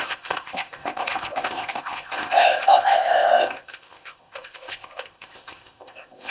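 A rooster crowing once, a loud call about a second long roughly two and a half seconds in, over scattered short crunches of footsteps on gravel and dirt.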